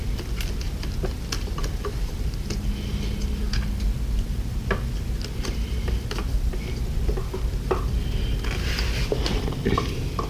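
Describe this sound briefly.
Gloved hands handling a motorcycle's wiring harness and plastic connectors.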